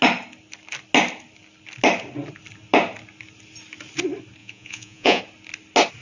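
Tin cans being handled: a series of six sharp knocks and clicks, about one a second, with a few fainter taps between.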